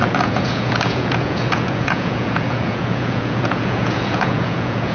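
Gymnasium room tone: a steady low hum with scattered small clicks and taps.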